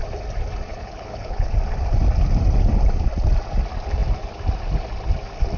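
Water running and splashing, with wind gusting on the microphone that grows louder about one and a half seconds in.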